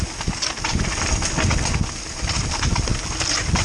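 Mountain bike clattering and rattling down a rocky trail, with irregular knocks as the tyres hit stones, over a steady low rumble of wind on the helmet camera's microphone.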